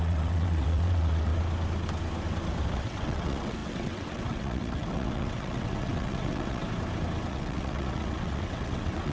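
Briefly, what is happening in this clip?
Mercedes-Benz Actros 4140 tipper truck's diesel engine running at a steady idle.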